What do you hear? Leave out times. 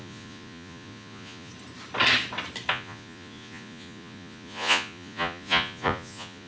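Tarot cards being shuffled and handled by hand, with metal bangles and rings on the wrist clinking against each other and the cards. Scattered sharp clicks and taps, with a few longer bursts of shuffling.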